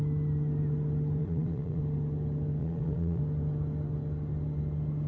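A steady low mechanical hum with a couple of fainter higher tones, like a motor running at constant speed.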